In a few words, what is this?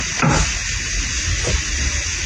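chicken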